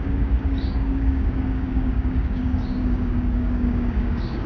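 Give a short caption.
Steady low rumble of road traffic.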